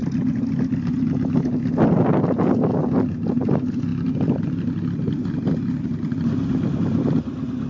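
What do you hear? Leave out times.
TVR Cerbera engine idling steadily.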